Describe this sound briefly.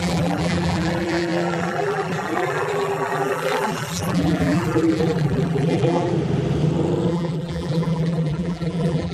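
Mustang Cobra and twin-turbo Camaro street racing.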